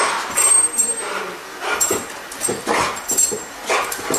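Three-legged boxer dog whimpering and yipping excitedly as he chases a laser dot, with a string of short, sharp, irregular sounds as he lunges.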